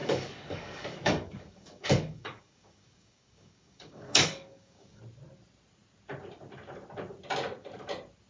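Plastic toy dollhouse elevator handled and pushed up its shaft by hand: a series of separate plastic clunks and knocks, the loudest about four seconds in, with softer rustling handling noise in between.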